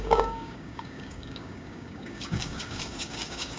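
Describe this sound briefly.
Chef's knife slicing through an onion and knocking down on a cutting board, a long series of irregular sharp chops.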